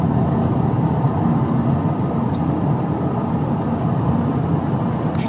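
Steady low engine and tyre rumble heard inside a car driving slowly, with a faint steady hum.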